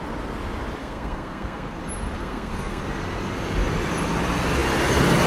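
Street traffic noise, with a motor vehicle passing close by: the sound grows louder from about four seconds in, peaks near the end, then begins to fade.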